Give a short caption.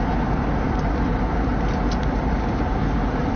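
Steady cabin noise of an Airbus A320neo in cruise, heard from a window seat beside the engine: an even, low rumble of engine and airflow.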